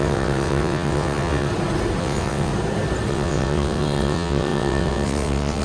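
Steady low rumble of motor-vehicle noise, even in level throughout.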